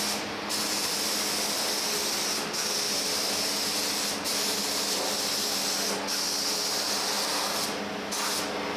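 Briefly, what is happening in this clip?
Gravity-feed paint spray gun hissing as it sprays etching primer.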